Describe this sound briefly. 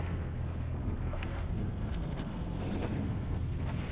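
Jet ski engine running steadily, a low even drone, under a rush of wind and water noise on the microphone with scattered crackles.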